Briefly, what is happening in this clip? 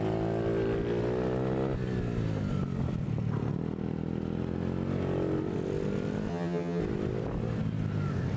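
Motard race bike's engine heard from on board at racing revs.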